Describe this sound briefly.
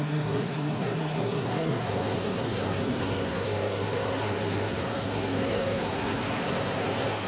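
Mud-bogging 4x4 truck's engine revved hard as it plows through a mud pit.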